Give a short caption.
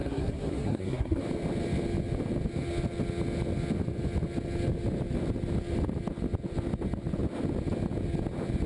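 Outboard motor running steadily, pushing a small aluminium skiff along under way.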